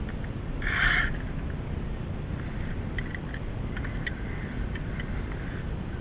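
A chainsaw chain being hand-filed with a PFERD CS-X filing guide: one short rasping file stroke across a cutter and raker about a second in, then faint scattered ticks.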